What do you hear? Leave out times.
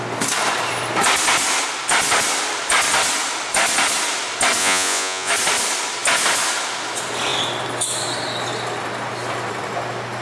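Automatic pallet-nailing machine with three pneumatic coil nailers driving nails into pallet deck boards: a rapid, regular series of about a dozen sharp shots, each with a hiss of air.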